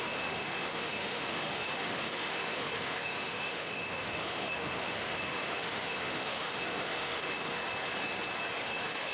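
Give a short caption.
O-gauge model trains rolling on three-rail track: a steady rushing hiss of metal wheels on rail.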